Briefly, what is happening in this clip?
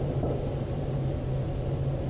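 A steady low hum.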